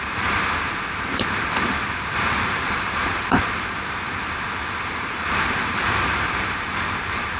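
Computer mouse clicks over a low steady hiss: two sharp clicks about two seconds apart, the second louder, among fainter scattered ticks.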